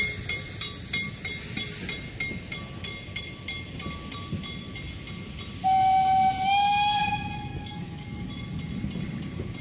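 Narrow-gauge train coaches rolling past, their wheels clicking evenly on the track about four times a second. About five and a half seconds in, the Saxon IV K steam locomotive's whistle sounds once for about a second and a half, rising slightly in pitch and ending with a hiss of steam.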